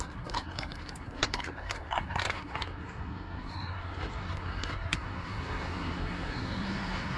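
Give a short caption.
Great Pyrenees dog crunching and lapping at ice cubes in a bowl of ice water: irregular sharp clicks and crunches with wet sloshing, over a steady low hum.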